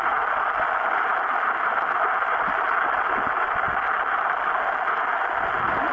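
Muffled, steady rushing hiss of water heard by a camera held underwater, with a few dull low knocks around the middle.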